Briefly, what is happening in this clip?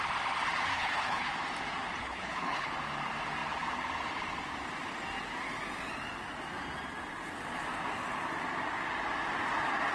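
Emergency vehicles passing on blue lights: police vans and a fire engine, their engine and tyre noise mixed with road traffic and swelling and fading as each goes by, with a siren sweeping faintly at times.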